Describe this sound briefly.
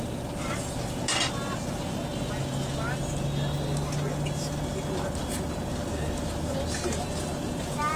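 Inside a Class 220 Voyager diesel-electric train pulling away from a station.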